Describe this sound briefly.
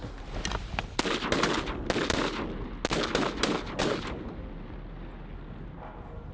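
Loud duck quacking: a quick run of short quacks.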